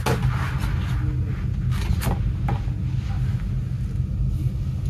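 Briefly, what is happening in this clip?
Glossy cardboard CD packaging and a photo book being slid and set down on a table: several short rustles and light taps over a steady low hum.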